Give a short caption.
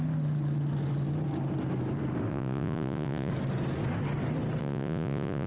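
Mega truck engine running hard through a race course, revving up and down over and over as the throttle is worked.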